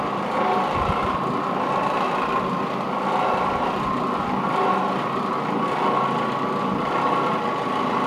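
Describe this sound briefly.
Oreck Orbiter orbital floor machine running steadily, its motor giving a constant hum as the bonnet pad scrubs over carpet, with a few brief low thumps.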